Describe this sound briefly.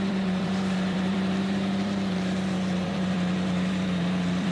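A JCB Fastrac tractor's diesel engine runs hard under load while towing an unloaded dump truck.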